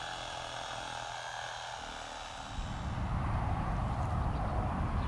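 Electric fillet knife motor buzzing steadily while it cuts through a kingfish, with a low rumble coming up about three seconds in.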